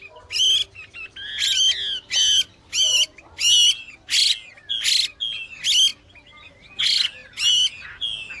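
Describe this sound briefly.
Chinese hwamei calling and singing: a quick stream of sharp, clipped notes mixed with fast, varied warbling.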